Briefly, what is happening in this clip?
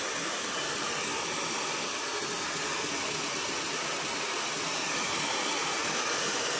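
Handheld hair dryer running steadily, blowing hot air into a frost-covered freezer compartment to melt the ice.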